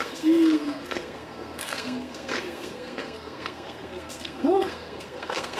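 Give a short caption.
Crunching and chewing of crisp rolled tortilla chips, heard as many small clicks, broken by a few short closed-mouth hums reacting to the chili heat, one of them rising in pitch.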